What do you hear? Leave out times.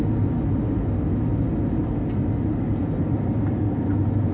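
Steady engine and airflow rumble of an Airbus A320-family jet airliner climbing after takeoff, heard inside the passenger cabin.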